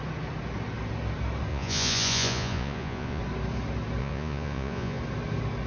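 Haas VF-3YT/50 CNC vertical mill running with a steady low hum. About two seconds in, a loud spraying hiss lasts about half a second.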